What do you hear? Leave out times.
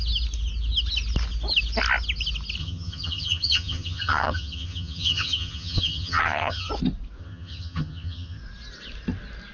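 Chickens clucking.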